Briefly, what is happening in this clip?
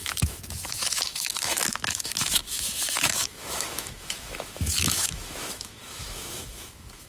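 Crinkly wrapper of a Rookies and Stars football trading-card pack being handled and torn open.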